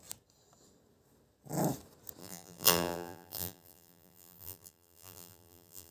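Exotic American Bully puppy chewing and mouthing the wire bars of its crate: teeth and jaws clicking and rattling on metal, with louder knocks about one and a half and two and a half seconds in.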